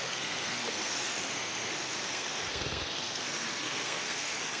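Steady rush of fast-flowing river water, an even unbroken noise, with a short low rumble about halfway through.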